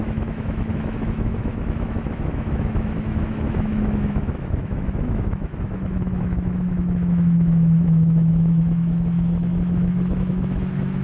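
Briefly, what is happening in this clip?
Sports motorcycle engine at speed, heard onboard over heavy wind noise on the microphone.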